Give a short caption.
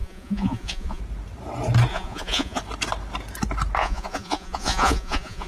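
Nail polish bottles and their caps being handled on a desk: scattered light clicks and taps, irregular throughout.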